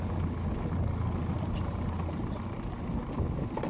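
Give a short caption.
Wind rushing over the microphone and water lapping against the hull of a small boat on choppy water.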